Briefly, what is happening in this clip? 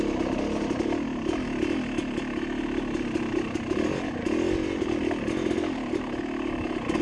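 Dirt bike engine running continuously as the bike is ridden hard along a rough trail, its note wavering as the throttle changes.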